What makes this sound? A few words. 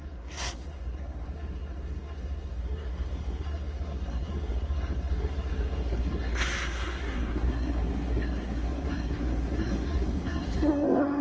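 train horn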